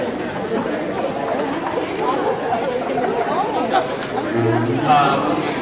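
Audience chatter: many people talking at once, no single voice standing out, with a brief low steady tone about four and a half seconds in.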